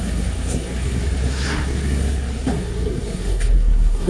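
Steady low engine and road rumble of a moving double-decker bus, heard from inside on the upper deck.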